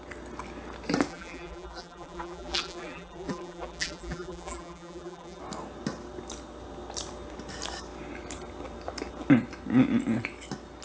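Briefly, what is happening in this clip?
A metal fork clinks and scrapes against a plate in irregular sharp clicks as bites of shepherd's pie are taken, with close-miked chewing in between.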